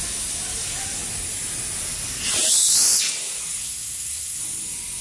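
Compressed air hissing from a hose nozzle, with one louder blast lasting under a second near the middle: air blown into a plastic cube mould to push out a concrete test cube.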